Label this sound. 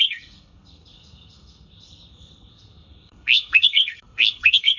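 bulbul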